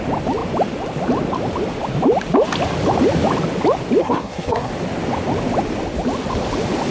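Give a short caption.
Water bubbling and gurgling steadily in an aquarium tank: a continuous stream of small bubble pops and glugs.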